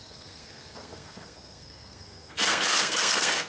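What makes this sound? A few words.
mechanical rattle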